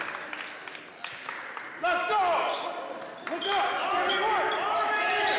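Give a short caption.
Basketball game in an echoing gym: players and spectators shouting while a ball dribbles on the hardwood floor.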